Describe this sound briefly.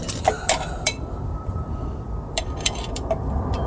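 Steel pliers clinking and clicking against a drum-brake shoe and its parking-brake lever as the lever is worked at.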